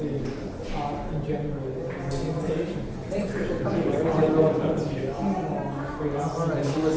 tokyo, shugoarts gallery, opening
opening crowd at loft based gallery shugoarts - here at an exhibition of artist Jun Yang
international city scapes - social ambiences and topographic field recordings